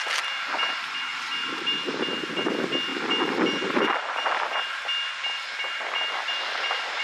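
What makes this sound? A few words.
train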